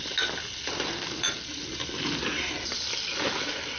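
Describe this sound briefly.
Food preparation with clay dishes.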